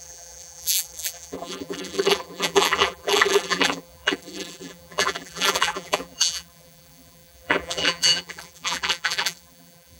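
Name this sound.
blender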